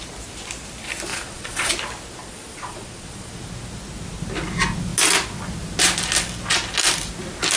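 Small plastic Lego pieces clicking and clattering against each other and the tabletop as they are handled, a few light clicks at first, then a quick run of sharper clicks in the second half.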